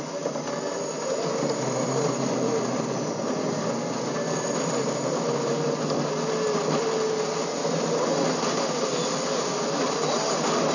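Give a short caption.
Wind and road noise at highway speed, picked up by a camera mounted on a car's front grille.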